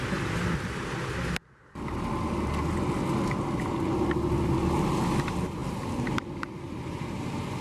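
Cars driving past on a wet road: a steady hiss of tyres on the wet surface over low engine noise. The sound cuts out briefly about one and a half seconds in, then carries on.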